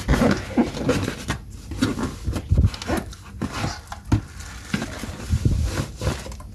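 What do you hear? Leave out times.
A cardboard shoebox being handled and its lid opened: irregular scraping, tapping and rustling, with the wrapping inside being rustled.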